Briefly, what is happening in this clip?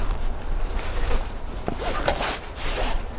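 Backpack zipper being pulled open in several short strokes, with fabric rustling as a packed stuff sack is lifted out.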